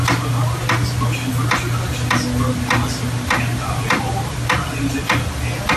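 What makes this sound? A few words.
floppy drive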